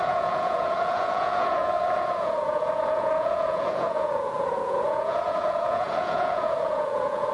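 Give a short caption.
An eerie wailing tone under the opening titles, wavering and gliding up and down in pitch.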